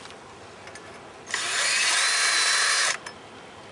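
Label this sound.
cordless drill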